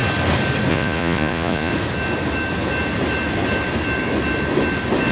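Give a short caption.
Freight cars of a passing train rolling by.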